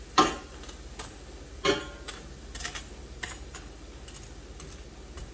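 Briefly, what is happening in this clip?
A slotted metal spatula knocking and scraping against a nonstick frying pan as bread slices are turned and lifted out of shallow ghee. There are several sharp knocks.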